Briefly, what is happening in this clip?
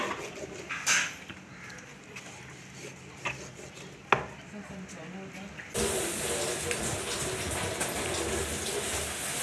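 A few sharp knocks as a large kitchen knife scores through a barracuda's scaled side onto a wooden cutting board.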